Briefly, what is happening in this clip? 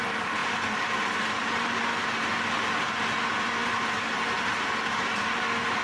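A few sharp knocks.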